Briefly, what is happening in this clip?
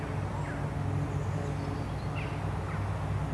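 Small birds chirping and singing in short calls with a few high trills, over a steady low hum.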